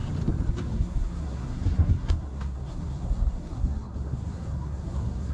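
Low, steady wind rumble on the microphone aboard a small fishing boat, with a few faint clicks.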